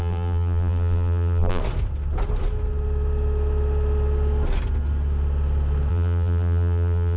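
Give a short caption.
A 2017 Takeuchi TL8 compact track loader's 74-hp diesel engine running steadily while the machine works, with sharp clanks now and then.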